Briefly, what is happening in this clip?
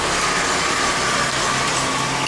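A steady engine-like hum underneath, with a few sharp clicks of a metal spoon against a stainless-steel tray as noodles are scooped.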